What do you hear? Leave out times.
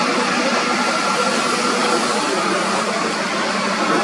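Heavy diesel machinery running steadily: a Hyundai dump truck's engine and hydraulic hoist holding the bed raised as it tips out soil, with a bulldozer working nearby.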